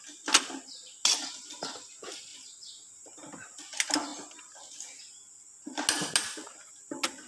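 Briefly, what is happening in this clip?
Ratchet wrench clicking in irregular bursts, with sharp metal-on-metal clinks, as the main bearing cap bolts on a Perkins 152 diesel engine block are tightened down over the crankshaft.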